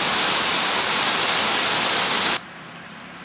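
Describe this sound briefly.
Floodwater of a river in flood rushing in a steady, loud wash of noise.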